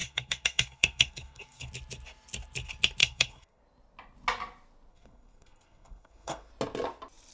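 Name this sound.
knife chopping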